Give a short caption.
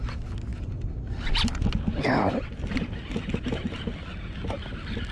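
Baitcasting fishing reel being worked.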